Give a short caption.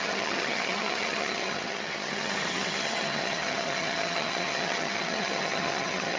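Plastic pipe extrusion line machinery running: a steady mechanical hum and hiss with several held tones, briefly dipping in level a few times.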